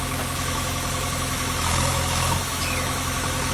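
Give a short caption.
Dubbed-in engine sound of a heavy vehicle running.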